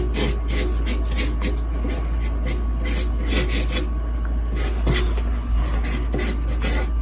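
Sharpie marker sketching on a large sheet of drawing paper: a run of short, irregular pen strokes scratching across the paper.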